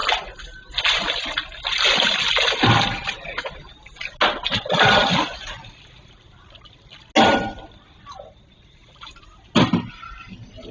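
A large hooked striped catfish (cá tra) thrashing at the pond surface, churning and splashing the water in heavy bursts for about six seconds, then throwing up a few sharp single splashes.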